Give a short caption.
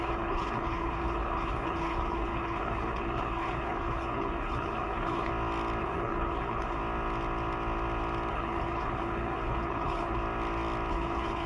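Tow boat's engine running at a steady towing speed, a constant unchanging drone over the rush of water.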